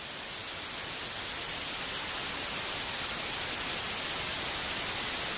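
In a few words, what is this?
TV static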